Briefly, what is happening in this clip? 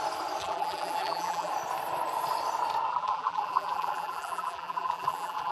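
Class 117 diesel multiple unit engine sound played by a model's DCC sound decoder through two small megabass speakers, with the unit under way. It grows louder as the model comes close and passes, with light clicks over the steady engine note.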